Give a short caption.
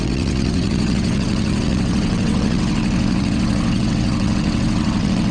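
Half-scale replica ENV Type F water-cooled V8 aero engine running steadily with its propeller turning. The revs change several times as the throttle is worked.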